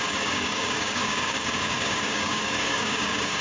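A steady, loud rushing noise from a running appliance.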